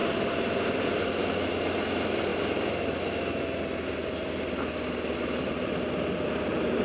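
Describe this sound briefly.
BMW G650GS single-cylinder motorcycle engine running while riding in city traffic.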